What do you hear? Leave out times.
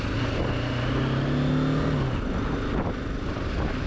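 Motorcycle engine running while the bike is ridden at low speed, heard from the rider's seat, with wind noise.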